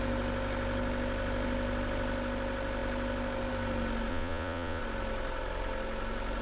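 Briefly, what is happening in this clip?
Forklift engine running steadily.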